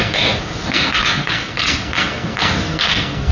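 Chalk writing on a blackboard: an uneven run of about ten short scratching, tapping strokes as a word is written.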